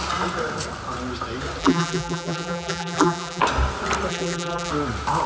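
Eating sounds close to the microphone: a few sharp clicks, the two loudest about a second and a half apart, over the chatter of diners.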